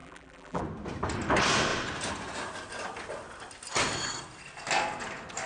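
Sheet-metal roofing panels being handled: a long scraping slide of a panel starts suddenly about a second in, then two sharp metal bangs with a brief ring come about four and five seconds in.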